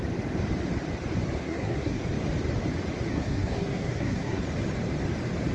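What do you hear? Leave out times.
Fast mountain stream rushing over a boulder-strewn bed.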